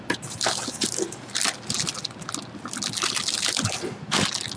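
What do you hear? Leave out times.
Clear plastic bag crinkling and rustling in irregular crackles as a folded hockey jersey is pushed into it and handled.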